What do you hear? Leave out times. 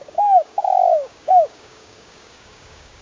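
Spotted dove cooing.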